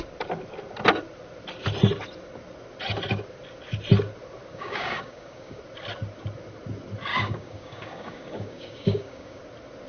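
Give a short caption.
Traxxas TRX-4 Defender RC crawler clambering over loose rocks: irregular knocks, clacks and scrapes of its tires and chassis against stone, with several sharp clacks standing out.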